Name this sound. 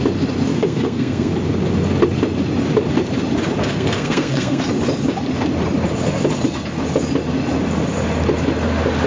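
train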